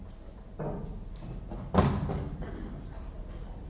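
Footsteps and a few knocks as a performer moves about the stage, the loudest a single sharp knock about two seconds in.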